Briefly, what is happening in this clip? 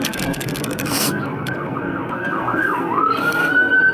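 Ambulance siren heard from inside a moving car.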